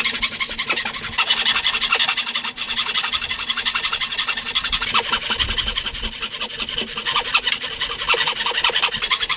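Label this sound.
hand saw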